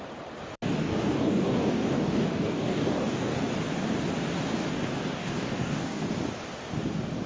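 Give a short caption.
Ocean surf breaking and washing up on a sandy beach, with wind buffeting the microphone.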